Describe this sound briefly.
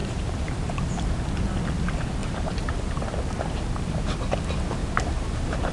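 Small dogs chewing and crunching birdseed, nosing through the seeds on a mixing desk: soft scattered crunches and clicks.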